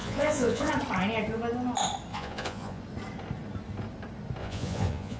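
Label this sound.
pouring water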